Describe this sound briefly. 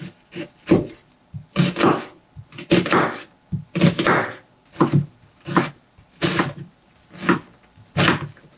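Kitchen knife slicing onion, Korean zucchini and green onion on a wooden cutting board.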